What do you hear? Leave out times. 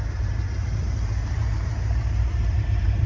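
1980 Chevrolet Corvette's 350 V8, fitted with headers and Flowmaster mufflers, idling steadily with a low exhaust note.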